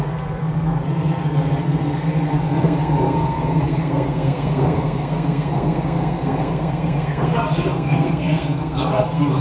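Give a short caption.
Jakarta MRT train running on its elevated track, heard from inside the carriage: a steady rumble of wheels on rail with a running hum.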